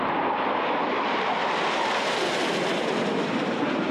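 Jet engine roar of a formation of six MiG-29 fighters flying over, steady in loudness, its pitch sinking slowly as they pass.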